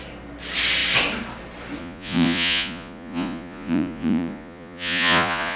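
Small gear motors and tracks of a home-built LOZ (K'nex-clone) tracked robot making a grinding, rasping sound across a tile floor in short spurts, each about half a second to a second long, with quieter gaps between.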